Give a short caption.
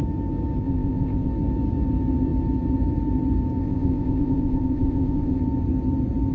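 Steady roar of an airliner's jet engines and airflow heard inside the cabin during the climb after takeoff, with a constant low hum and a thin steady whine above it.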